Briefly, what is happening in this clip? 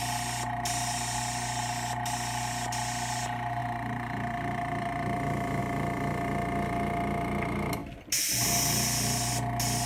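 Airbrush compressor running with a steady hum while air hisses through a Point Zero gravity-feed airbrush, the hiss starting and stopping again and again as the trigger is worked on a brush with a clogged nozzle.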